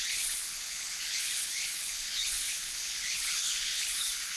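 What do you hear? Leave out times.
River-side ambience of moving water with a few faint small-bird chirps.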